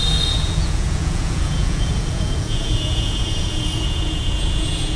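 Steady low background rumble, like a distant running engine or traffic, with a faint high steady whine that comes in for the second half. There are no clicks or knocks from the hand work.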